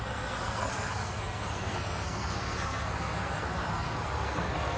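Steady road traffic from a multi-lane highway, cars passing over a constant low engine rumble.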